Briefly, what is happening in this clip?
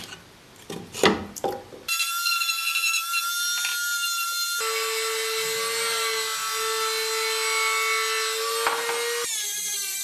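A string of separate power-tool runs, each a steady whine that cuts off abruptly and starts again at a different pitch.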